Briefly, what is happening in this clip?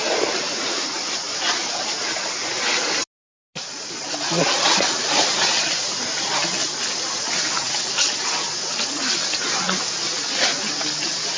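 Forest ambience.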